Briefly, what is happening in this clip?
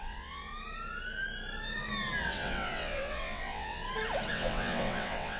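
Emergency wail sirens on a fire engine responding.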